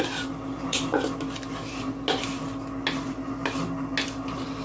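A utensil scraping and knocking against a mixing bowl as apple filling is scraped out into a cast iron pie pan: a handful of sharp, irregular clicks over a steady low hum.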